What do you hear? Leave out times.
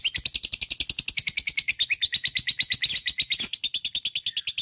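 Blue masked lovebird calling.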